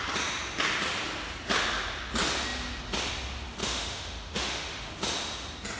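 A steady series of sharp knocks, about one every 0.7 seconds, each ringing on briefly as in a large hall, over a low steady hum.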